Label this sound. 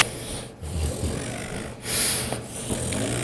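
running water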